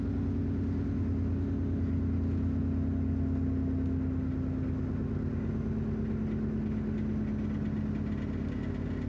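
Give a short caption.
Steady engine and drivetrain hum of a Go-Ahead London Metrobus double-decker bus (fleet E213) on the move, heard from inside the passenger cabin.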